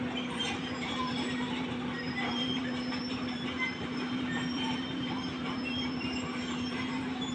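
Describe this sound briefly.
Caterpillar tracked excavator travelling on its steel crawler tracks: the engine runs with a steady hum, over the continuous clatter of the track links and many small squeaks and clicks from the undercarriage.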